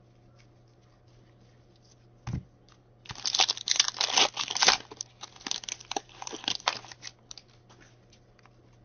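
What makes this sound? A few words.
card pack wrapper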